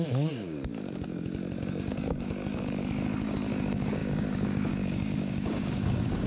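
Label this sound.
chainsaw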